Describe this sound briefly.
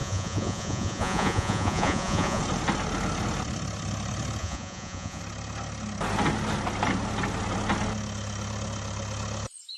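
Heavy vehicle engine running steadily with irregular clattering.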